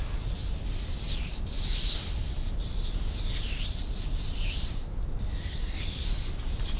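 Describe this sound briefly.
Hand sounds close to the microphone.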